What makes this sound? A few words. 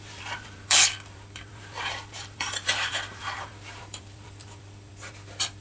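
paper towel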